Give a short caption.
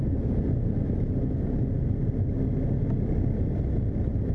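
High-wing light aircraft's propeller engine running steadily as the plane rolls along the ground, with wind rushing over a camera mounted on the wing strut.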